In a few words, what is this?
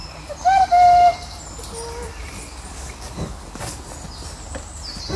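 bird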